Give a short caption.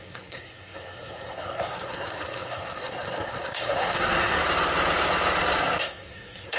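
PQ1500 straight-stitch sewing machine running in three short stretches, stopping and starting, with sharp clicks and knocks in the pauses between runs.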